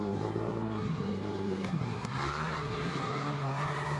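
Several motocross bike engines revving on the track at once, their pitches rising and falling and overlapping as the riders work the throttle.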